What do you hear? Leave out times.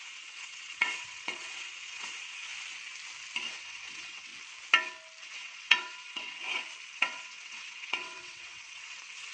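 Spatula stirring and scraping sauce-coated cauliflower fritters in a frying pan over the heat: a steady sizzle.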